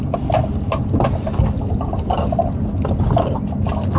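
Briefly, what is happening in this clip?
Scattered knocks and taps as a freshly landed king salmon is handled and sized up on the boat, over a steady low rumble.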